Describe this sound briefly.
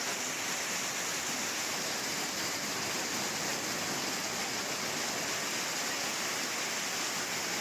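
A waterfall's falling water: a steady, hissing rush with no surges or pauses.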